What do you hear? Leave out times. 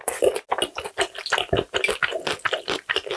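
Close mouth sounds of a person chewing spicy tteokbokki.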